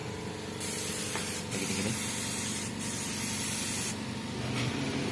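Gravity-feed spray gun hissing as it sprays one-component clear gloss coat onto a metal panel, in several bursts that stop about three and a half seconds in, over a steady low hum.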